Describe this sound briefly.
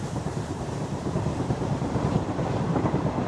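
WDM-3A diesel locomotive approaching at speed with its engine throbbing.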